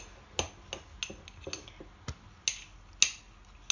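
Spoon knocking and scraping against a small ceramic bowl while stirring a thick cocoa-and-honey paste: a string of sharp clinks, about two a second, the loudest about three seconds in.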